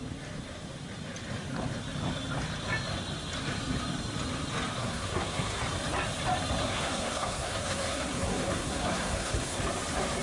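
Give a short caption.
Ex-South African Railways NGG 13 Class Beyer-Garratt narrow-gauge steam locomotive passing close by with steam hissing. Its coaches follow, wheels clicking on the rails.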